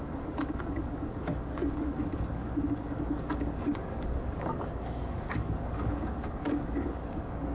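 Small scissors snipping and handling a tape-and-plastic-wrap pattern: scattered light clicks and rustles, with a faint steady hum beneath.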